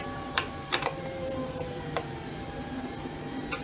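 A handful of light, sharp clicks, scattered and unevenly spaced, from a screwdriver snugging the speaker screws on a plastic control-box mount of a Garrett AT Pro metal detector. Faint steady tones hum underneath.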